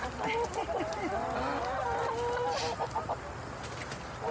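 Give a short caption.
A flock of backyard hens clucking and calling over one another as they crowd in to be fed.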